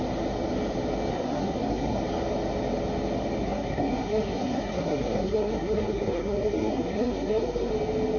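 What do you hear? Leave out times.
CFM International LEAP-1B turbofan engines of a Boeing 737 MAX 8 running steadily on the ground after start-up.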